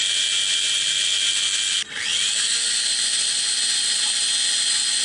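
Mini-lathe running with its spindle turning, a steady high-pitched motor whine, while a drill bit is fed in to start a center hole in a steel nut. About two seconds in the sound drops out abruptly and quickly comes back up.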